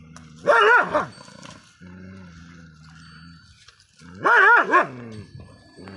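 A dog barking twice, about four seconds apart; each bark is drawn out with a wavering pitch. A low, steady growl runs between the barks.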